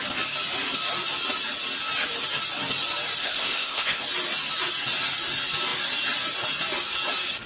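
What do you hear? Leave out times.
Electric motor and plastic gear train of a battery-powered Lego Technic vehicle running, a steady whirr with gear clatter.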